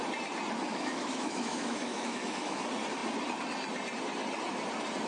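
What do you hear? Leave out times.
Express train's passenger coaches running past at speed.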